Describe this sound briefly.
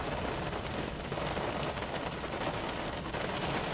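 Heavy rain beating steadily on a car.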